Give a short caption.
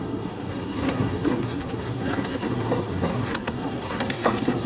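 Open safari vehicle driving slowly off-road through thicket: the engine runs steadily underneath while branches and brush knock, crack and scrape against the body, with bumps and rattles coming in irregular clusters.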